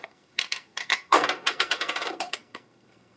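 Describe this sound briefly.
Clicks and scrapes of a metal spoon against a glass relish jar as relish is dug out.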